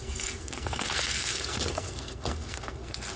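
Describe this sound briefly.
Paper seed packets rustling and crinkling as hands shuffle and sort through them on a countertop, with many small irregular flicks and taps of paper.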